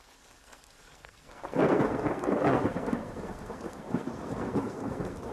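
Thunderclap about one and a half seconds in, rumbling on and slowly fading over a steady hiss of rain.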